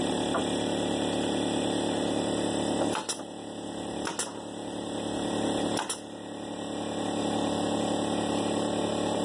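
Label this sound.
nail gun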